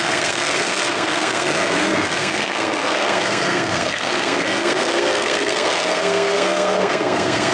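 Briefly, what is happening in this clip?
Demolition derby cars' engines revving up and falling back again and again, several at once, over a steady rush of noise.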